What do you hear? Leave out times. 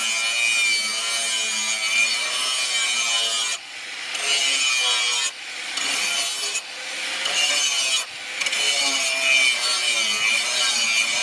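Angle grinder with an abrasive disc grinding the steel of a leaf-spring blade: a loud, high grinding whine whose pitch wavers as the disc is pressed into the steel.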